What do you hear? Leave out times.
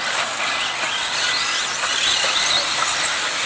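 Several 1:10-scale 4WD electric RC buggies racing on a dirt track: the high-pitched whine of their brushless motors and drivetrains, rising and falling as the cars accelerate and brake.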